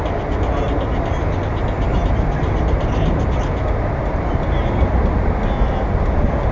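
Wind rushing over a GoPro's microphone while riding a bicycle, with tyre rolling noise: a steady, low-heavy rumble.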